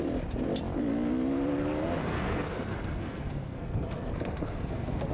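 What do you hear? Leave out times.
Dirt bike engine running off-road, the revs rising and falling again and again as the rider works the throttle over a rocky trail, with scattered knocks from the rough ground.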